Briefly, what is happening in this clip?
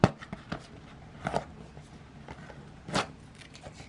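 Fingers picking at and prying open the sealed flap of a paperboard box: scattered scratching, short tearing and sharp snaps of cardboard.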